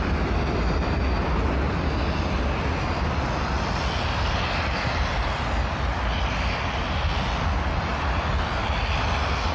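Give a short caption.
A departing airliner's engines: a steady rushing noise with a low rumble underneath, holding at an even level throughout.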